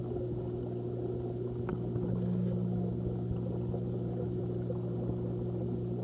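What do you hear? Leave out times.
Steady hum of aquarium equipment, made of several low tones held level, with a few faint ticks scattered through it.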